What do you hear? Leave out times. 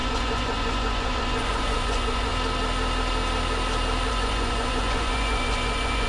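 Tractor engine running steadily, with a steady mechanical whine above the engine note.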